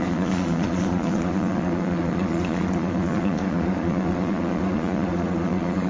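A steady low mechanical hum runs throughout, with faint soft scrapes of a plastic spatula scooping biryani rice from a pot onto a plate.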